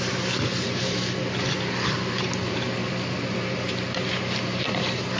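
Light knocks of a plastic soda bottle being handled on a wooden table as a crocheted cozy is fitted over it. There are two sharp knocks, a small one about half a second in and a louder one near five seconds in, over a steady low hum.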